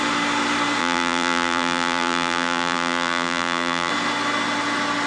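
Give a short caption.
Hoover Sovereign (Turbopower) upright vacuum cleaner running while it is pushed over carpet: a steady motor hum with a high whine on top.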